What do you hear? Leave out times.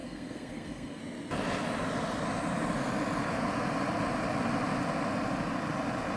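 Three sharp clicks.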